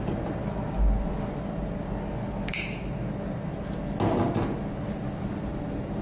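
Two sharp metallic clicks about a second and a half apart as a toggle switch with a red flip cover is worked by hand, over a faint steady hum.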